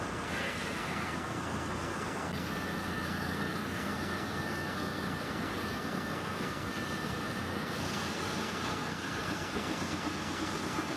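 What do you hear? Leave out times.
Steam traction engine running, driving a sawmill through a long flat belt: a steady mechanical clatter.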